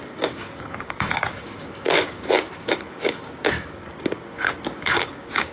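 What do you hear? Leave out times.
A block of dry chalk being bitten and chewed.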